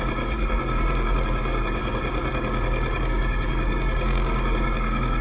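Kawasaki ER-6f motorcycle's parallel-twin engine running steadily on the move, with a low rumble underneath.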